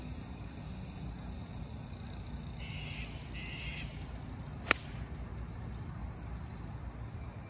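Golf ball struck off the tee with a TaylorMade UDI 2-iron: one sharp click about four and a half seconds in, over a steady low rumble.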